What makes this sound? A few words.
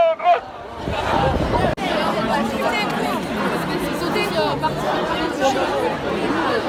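crowd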